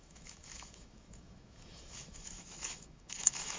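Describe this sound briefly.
Dry leaf litter and twigs rustling and crunching.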